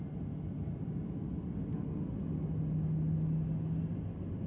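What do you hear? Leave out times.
Boeing 737-800's CFM56-7B jet engines idling, heard from inside the cabin as a steady low hum.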